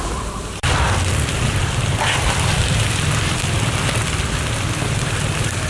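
Wood fire burning under a cooking pan: a steady rushing crackle with scattered sharp pops, starting abruptly about half a second in.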